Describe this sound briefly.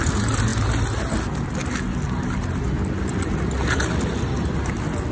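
Steady low rumble of street traffic, with faint scuffing steps on wet, slushy pavement.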